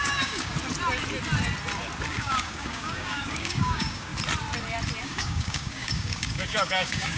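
Running footsteps on a wet asphalt road: quick, repeated footfalls of runners passing close by, with faint spectator voices behind. A voice comes in clearly near the end.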